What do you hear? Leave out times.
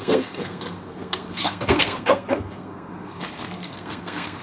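Plastic wrap crinkling and a foam packing insert rustling as they are handled, in irregular bursts.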